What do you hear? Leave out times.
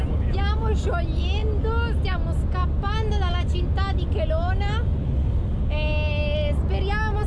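Steady low rumble of a camper van driving on the road, heard from inside the cab under a woman's talking and laughter.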